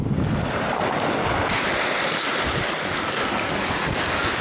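Waves washing on a pebble beach, with wind on the microphone: a steady rushing hiss broken by a few sharp clicks.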